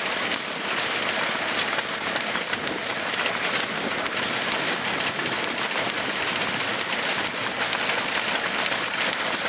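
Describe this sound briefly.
Vintage stationary engines running steadily.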